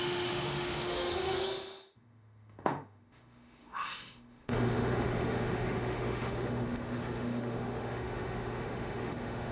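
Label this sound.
drill press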